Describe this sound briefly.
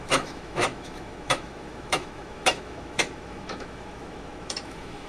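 Tube straightener-bender clamped in a bench vise being handled and its top adjusting screw turned.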